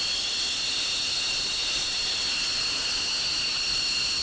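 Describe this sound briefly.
F-15 Eagle twin turbofan jet engines running with a steady, high-pitched whine.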